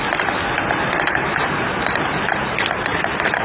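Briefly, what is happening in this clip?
Steady outdoor rushing noise with many irregular sharp crackles and pops.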